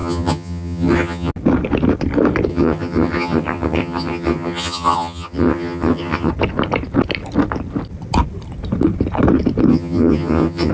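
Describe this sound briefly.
Chunks of Glinomel "Solnyshko" edible clay being bitten and chewed.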